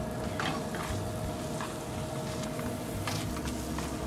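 Spaghetti and chicken sauce sizzling in a hot sauté pan over a gas burner, with a few sharp clinks of metal tongs against the pan.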